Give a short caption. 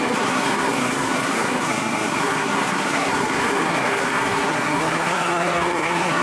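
Kawasaki Prairie 700 ATV's V-twin engine running steadily while the quad is ridden at low speed, its pitch shifting slightly a few times as the throttle changes.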